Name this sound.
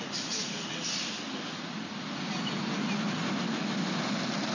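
fire engine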